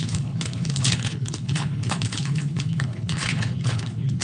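Plastic wrapper of a basketball card fat pack crinkling as it is handled, in a quick irregular run of crackles, over a low steady hum.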